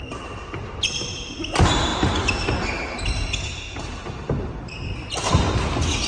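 Badminton doubles rally: rackets striking the shuttlecock, with players' shoes squeaking on the wooden court floor and their footfalls, the sounds coming thick and loud from about a second in.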